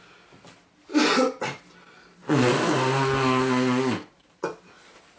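A man with a head cold blowing his nose hard into a tissue: one long honking blow lasting under two seconds, with a shorter burst of breath about a second before it.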